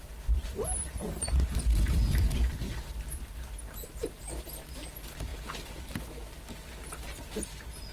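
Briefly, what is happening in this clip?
African wild dog pups squeaking and whining as they scuffle and tug at chunks of meat, with scattered small scrabbling clicks.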